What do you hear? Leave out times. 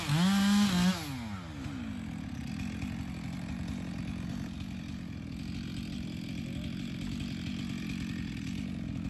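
Chainsaw engine running.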